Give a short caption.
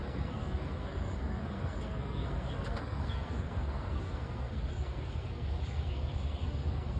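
Steady outdoor background noise by a river.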